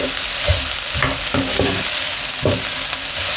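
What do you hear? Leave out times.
Shredded cabbage, carrot and green chilies sizzling as they are stir-fried in oil, with a wooden spatula scraping and clicking against the pan now and then.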